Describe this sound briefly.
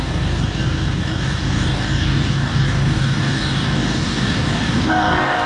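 Approaching Union Pacific GE C45ACCTE diesel locomotive leading an intermodal train, its engine a low rumble under two long air-horn blasts.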